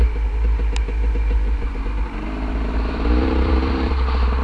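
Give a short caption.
Dirt bike engine running under load on a trail, its pitch rising and falling with the throttle.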